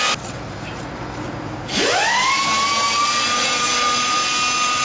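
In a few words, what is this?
power tool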